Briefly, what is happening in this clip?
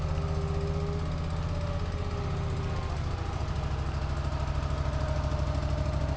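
Toro Dingo compact tracked utility loader's engine running steadily, with whining tones that rise and fall in pitch as the bucket arm and tracks are worked.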